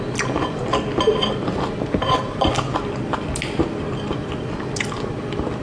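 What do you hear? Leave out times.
A person chewing food close to the microphone, with soft wet mouth clicks and smacks coming irregularly throughout.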